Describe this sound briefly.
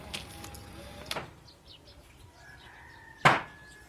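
A few sharp knocks.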